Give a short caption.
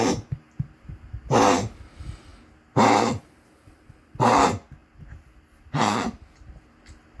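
A small Chihuahua-type dog coughing.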